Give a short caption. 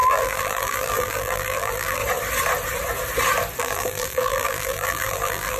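A wooden spatula stirring and scraping through liquid bubbling in a metal pot, with a steady sizzle. Irregular sharp knocks come where the spatula hits the pot's side and bottom.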